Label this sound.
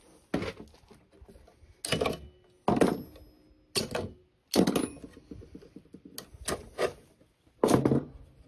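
cordless drill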